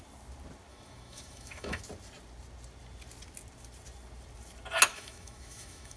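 Metal parts being handled at a workbench: a soft knock about one and a half seconds in and a single sharp metallic clack about four and a half seconds in, over a low steady hum.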